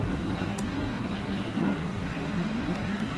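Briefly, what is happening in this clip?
Steady low rumble of motor traffic, with a couple of faint light clicks.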